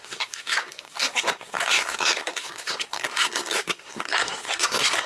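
Yellow 260 latex modelling balloon being twisted by hand into bubbles: a run of irregular rubbing and squeaking of latex against latex and fingers.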